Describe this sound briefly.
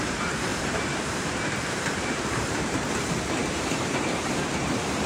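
Heavy rain falling steadily on foliage and gravel ground, a dense, even hiss with a few faint drop ticks.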